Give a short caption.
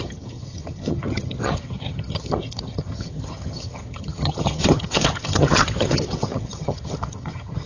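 Boston terriers chewing watermelon chunks.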